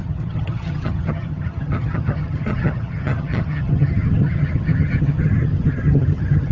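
Johnson 20 hp outboard motor running at idle, its low rumble getting louder and rougher about four seconds in, with waterfowl giving short repeated calls over it.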